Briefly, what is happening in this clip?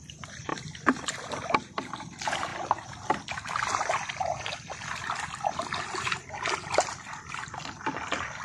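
Shallow water splashing and sloshing in uneven bursts, with scattered small clicks and knocks.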